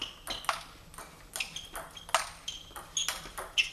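Table tennis rally: a celluloid ball alternately bouncing on the table and being struck by rubber-covered bats, a sharp click about every half second. Some of the hits carry a short, high ping.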